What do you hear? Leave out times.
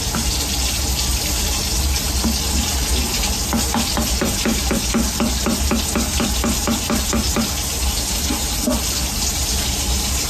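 Steady watery hiss in a kitchen.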